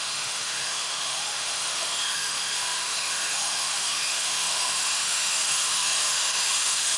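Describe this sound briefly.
Serra Alpina KE 90 electric band sawmill cutting a log.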